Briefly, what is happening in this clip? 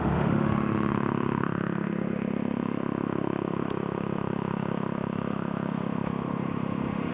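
A motor vehicle's engine running at low road speed.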